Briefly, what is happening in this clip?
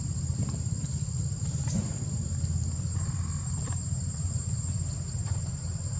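Insects drone steadily in one continuous high tone over a low, steady hum.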